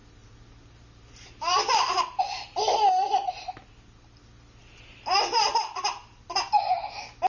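A baby laughing in two bouts of high-pitched giggling, each about two seconds long; the second is cut off abruptly.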